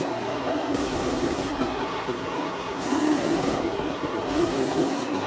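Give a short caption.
HP Latex large-format inkjet printer running a print job.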